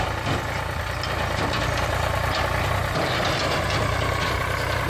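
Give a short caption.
Diesel farm tractor engine running steadily as it drives across a ploughed field towing a trailer.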